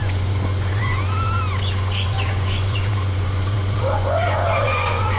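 Newborn kittens mewing in thin, short arched squeaks, several overlapping about four seconds in, over a steady low hum.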